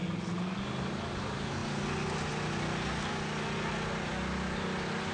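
Jeep Wrangler engine running at steady, fairly high revs as the Jeep churns through a mud pit.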